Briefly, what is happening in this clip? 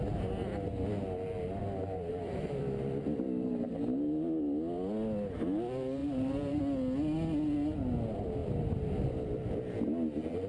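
1989 Honda CR250R's 250 cc single-cylinder two-stroke engine under race load.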